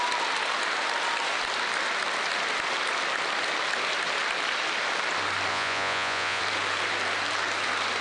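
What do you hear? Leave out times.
Concert-hall audience applauding.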